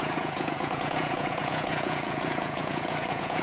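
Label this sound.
snowmobile engine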